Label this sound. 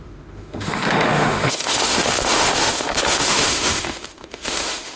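plastic bag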